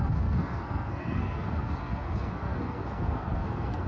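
Steady low outdoor rumble, a little stronger in the first half second, with a short high-pitched call about a second in.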